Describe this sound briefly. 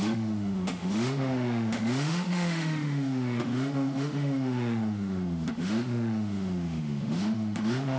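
Daihatsu Gran Max engine heard through an aftermarket DK 03 v3 exhaust muffler, revved repeatedly in quick blips.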